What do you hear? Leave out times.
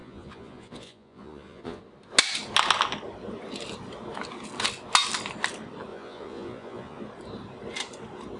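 Small spring-loaded plastic toy pistol being cocked and fired.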